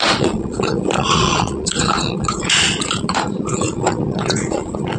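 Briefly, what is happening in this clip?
Slate pencils being bitten and chewed: irregular sharp, gritty crunches one after another, with a faint steady hum underneath.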